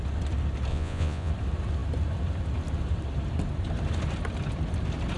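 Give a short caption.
Converted school bus driving on a rough dirt road, heard from inside the cab: a steady, heavy low engine and road rumble with frequent rattles and knocks as the bus rides over the bumps.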